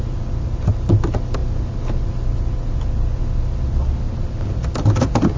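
Computer keyboard typing: a few scattered keystrokes about a second in, then a quick run of keystrokes near the end, over a low steady hum.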